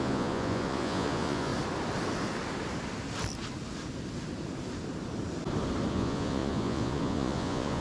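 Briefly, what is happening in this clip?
Ocean surf breaking and washing up the beach in a steady rush, with wind buffeting the microphone.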